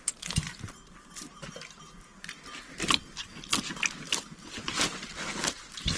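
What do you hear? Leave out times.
Bread dough being kneaded by hand in a metal basin: many short, irregular squishing and slapping sounds as the dough is pressed and folded.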